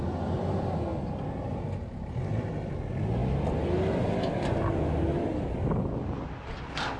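4x4 off-road vehicle engine revving up and down repeatedly under load as it works through an obstacle, with a brief sharp click near the end.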